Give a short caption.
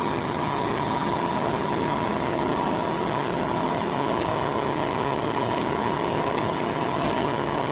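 SBB Re 460 electric locomotive standing at a platform.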